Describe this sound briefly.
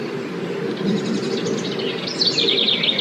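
Birds chirping outdoors.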